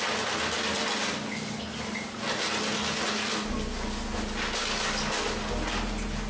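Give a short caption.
Soapy wet clothes being scrubbed by hand in a basin.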